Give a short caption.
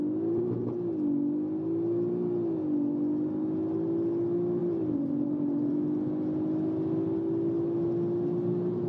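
Turbocharged VW VR6 engine heard from inside the cabin under hard acceleration through the gears. The engine note climbs, falls back at each upshift and climbs again.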